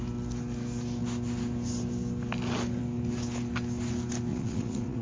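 Handling noise from a handheld video camera being jostled and moved: rustling and scattered small knocks over a steady low mechanical hum.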